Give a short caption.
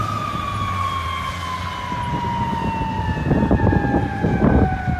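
Fire engine's diesel engine revving as the rig pulls out.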